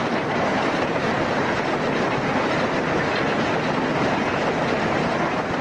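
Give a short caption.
LNER A3 Pacific steam locomotive 60103 Flying Scotsman running at speed, heard from its footplate: a steady, unbroken noise of the moving engine and its wheels on the rails.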